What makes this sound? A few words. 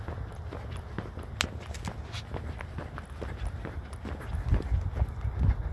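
footsteps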